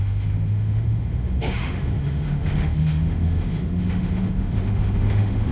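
Electric streetcar running on its track, a low motor and gear hum stepping up and down in pitch, with a brief squeal that falls in pitch about one and a half seconds in.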